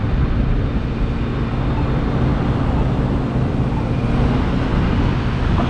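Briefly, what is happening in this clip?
Steady rumble of wind and road noise while riding a bicycle through city streets.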